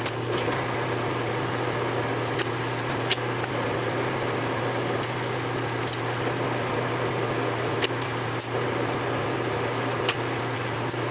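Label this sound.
lathe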